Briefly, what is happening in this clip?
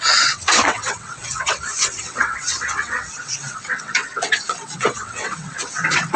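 Goats moving about on a wooden slatted pen floor: irregular light knocks and rustling.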